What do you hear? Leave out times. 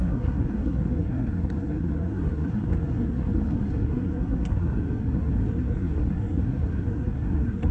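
Steady cabin noise of an airliner in flight: a constant rumble of engines and airflow with a faint steady hum.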